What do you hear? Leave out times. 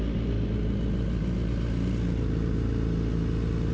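Sport motorcycle engine running while riding at low speed.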